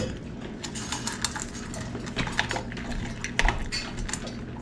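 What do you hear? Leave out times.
A chihuahua eating dry kibble from a stainless steel bowl: a steady run of small clicks and clinks as the kibble and its teeth knock against the metal bowl.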